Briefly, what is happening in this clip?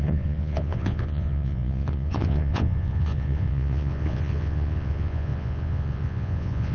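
Car engine idling: a steady low hum with a few light clicks.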